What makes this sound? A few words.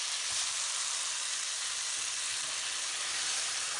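sizzling pot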